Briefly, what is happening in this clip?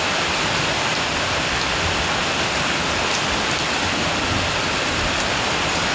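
Steady rain pattering on corrugated metal roofing as a dense, even hiss.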